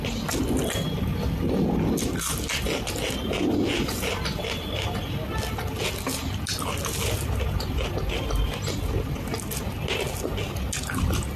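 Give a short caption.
Close-up eating sounds of rice eaten by hand: chewing with small crunches, and soft clicks and squishes of fingers mixing rice and mashed bhorta on a metal thali.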